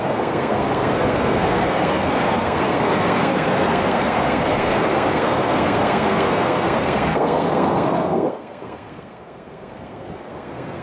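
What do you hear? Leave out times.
A loud, steady rushing noise, typical of wind on the microphone.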